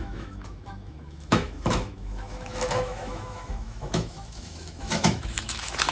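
Blue masking tape being peeled off a car's freshly painted tailgate panel: short, irregular ripping crackles, which come thickest near the end.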